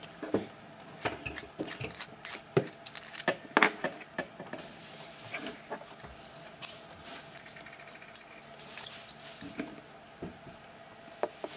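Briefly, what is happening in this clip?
A handmade brass petrol lighter being taken apart by hand: scattered clicks and taps of small metal parts.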